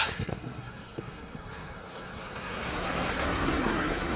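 A goods truck passing close by on the road, its engine and tyre noise building up over the last couple of seconds. At the very start a brief loud beep-like tone sounds.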